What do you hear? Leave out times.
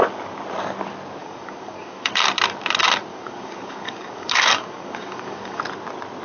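Cat crunching dry kibble from a plastic tray.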